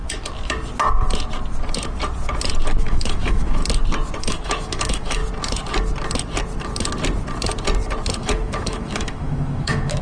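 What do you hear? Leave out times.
Socket ratchet clicking in quick runs as the valve cover bolts of a Can-Am Ryker engine are tightened down toward their 80 inch-pound torque spec.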